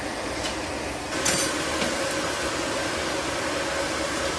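Steady rumble and hum of a busy stall kitchen, the kind of noise that gas burners, pots of hot water and fans make. A couple of light metallic clinks of steel utensils come about a second and a half and two seconds in.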